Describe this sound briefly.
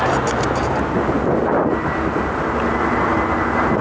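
A steady engine drone under a rushing haze of wind on the microphone.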